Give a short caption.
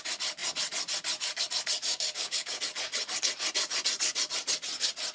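Strip of emery cloth pulled back and forth, shoe-shine style, around a small steel collar clamped in a vise.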